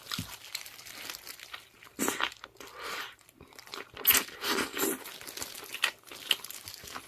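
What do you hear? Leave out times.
Tortilla chips crunched and chewed close to the microphone, in irregular bursts of sharp crunches.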